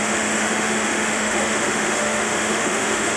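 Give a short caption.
Band sawmill cutting through a large log: the saw's motor and running blade make a loud, steady noise with a constant hum, mixed with the rasp of the blade in the wood.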